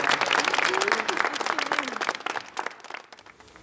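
Applause from a small crowd clapping by hand: a dense run of claps that thins out and dies away about three seconds in.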